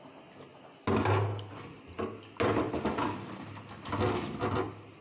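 A large aluminium cooking pot and its metal lid being handled: two sudden knocks, about a second in and about two and a half seconds in, each followed by clattering.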